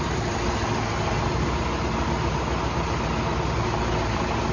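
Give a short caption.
Engine idling steadily, a constant low drone with no change in speed.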